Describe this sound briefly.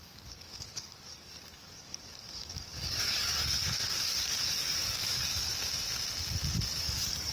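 Pork sizzling over a charcoal grill.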